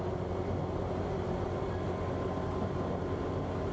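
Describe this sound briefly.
Tobu 8000-series electric train running at a steady speed, heard from inside a MoHa 8850 motor car: an even rumble with steady motor hum and whine, and a few faint clicks from the track.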